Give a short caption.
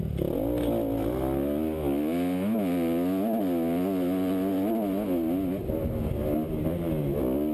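Honda motocross bike engine revving hard and dropping back over and over as the rider accelerates, shifts and brakes around a dirt track, heard close up from a camera mounted on the bike. The pitch rises and falls in quick repeated sweeps.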